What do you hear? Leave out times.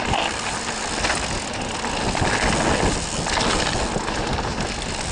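Mountain bike ridden fast down a dirt singletrack: knobbly tyres rolling over dirt and stones, with the bike rattling and knocking over bumps.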